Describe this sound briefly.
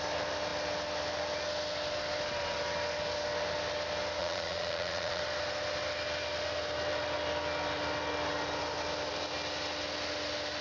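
Bobcat S630 skid-steer's diesel engine running steadily under load as it powers the hydraulic tree spade digging out and lifting a tree, with a steady whine over the engine.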